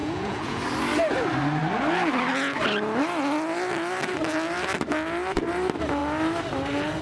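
Nissan Skyline R32's RB26 twin-turbo straight-six drifting: the engine revs up and down again and again over tyre squeal, with a few sharp cracks about four and a half to five and a half seconds in, fading near the end.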